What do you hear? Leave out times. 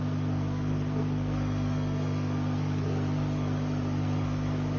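Steady low electrical hum under a constant hiss.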